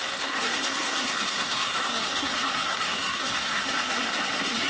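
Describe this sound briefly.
Bowl gouge cutting into a dry wood blank spinning on a lathe, a steady loud scraping hiss of the cut.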